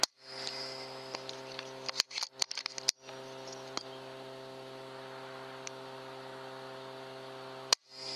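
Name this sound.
air rifle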